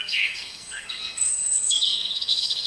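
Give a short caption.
Songbirds singing in about four long bouts of quick, varied chirps and whistles, with short pauses between the bouts.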